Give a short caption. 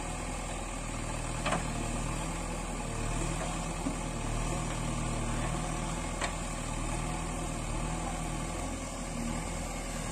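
JCB 3DX backhoe loader's diesel engine running steadily while the backhoe arm digs soil.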